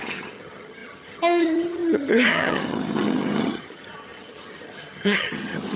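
Soft, wordless voice sounds. About a second in, a high-pitched voice holds a note and then slides down, followed by a short run of babble-like sounds with rising and falling pitch. A brief vocal sound comes near the end.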